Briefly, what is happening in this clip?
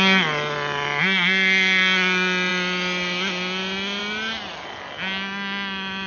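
Tamiya TNS-B nitro RC car's small glow engine, not yet fully run in or tuned, running and revving up and down as the car is driven.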